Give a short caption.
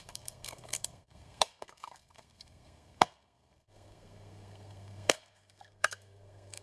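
Wetterlings large hunting axe chopping and splitting knotty dead wood: a series of sharp, irregularly spaced strikes, some coming in quick clusters, with the wood cracking.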